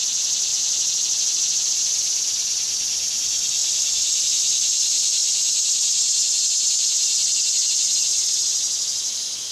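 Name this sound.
cicada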